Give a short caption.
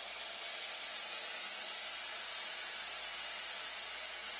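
Air-acetylene TurboTorch burning steadily with an even rushing noise, its flame heating a copper pipe to brazing temperature.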